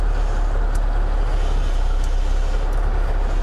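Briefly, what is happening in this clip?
Scania 143M truck's V8 diesel engine running with a steady low drone.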